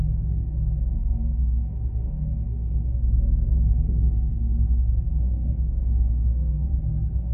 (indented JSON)
{
  "title": "Joneliškės, Lithuania, swaying sign",
  "date": "2020-05-01 14:50:00",
  "description": "LOM geophone on a metallic sign swaying in a wind. low frequencies",
  "latitude": "55.47",
  "longitude": "25.59",
  "altitude": "107",
  "timezone": "Europe/Vilnius"
}